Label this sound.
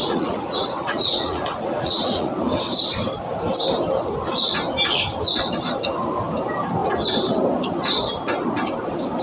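chewing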